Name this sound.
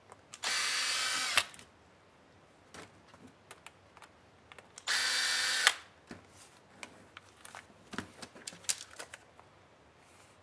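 cordless drill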